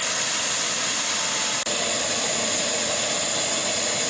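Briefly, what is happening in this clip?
Model jet turbine engine running at high power.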